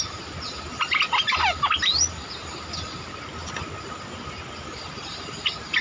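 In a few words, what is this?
songbird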